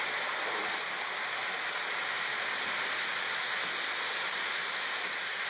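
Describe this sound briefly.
HO-scale model freight train rolling along the layout track.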